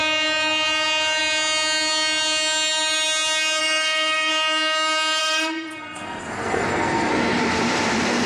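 Indian Railways electric locomotive sounding one long, steady horn blast as it approaches at speed. The horn stops about five and a half seconds in, and the noise of its wheels on the rails takes over as it passes close by.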